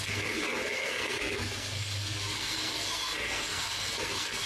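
Electric hand mixer running steadily, its beaters mixing cocoa into cake batter in a plastic bowl, with a brief louder noise about three and a half seconds in.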